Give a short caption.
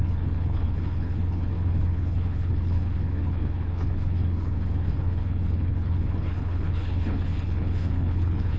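Hino Poncho small bus's four-cylinder diesel engine heard from inside the cabin. It runs unevenly as the bus slows.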